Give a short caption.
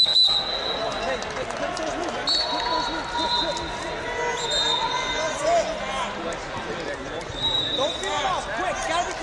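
Referee's whistle blasts in a busy wrestling gym.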